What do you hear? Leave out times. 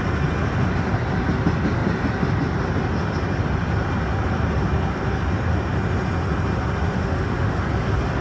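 Freight train of enclosed autorack cars rolling past, a steady noise of steel wheels running on the rails.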